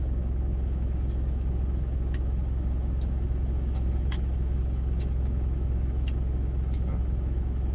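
Truck engine idling, a steady low rumble heard inside the cab, with a few light clicks from eating with chopsticks out of a steel lunch container.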